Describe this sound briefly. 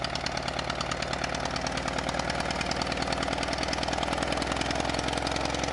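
David Brown 2D tractor's two-cylinder air-cooled diesel engine running steadily under load while pulling a plough, growing gradually louder as the tractor comes closer.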